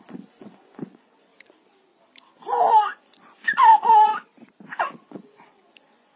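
Baby babbling and laughing: a few soft short sounds, then two loud high-pitched happy cries about two and a half and four seconds in, and a shorter one near five seconds.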